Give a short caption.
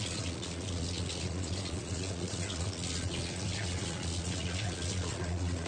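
Kitchen tap running into a steel sink while a steel dish is rinsed under it, a steady splashing with a few faint ticks.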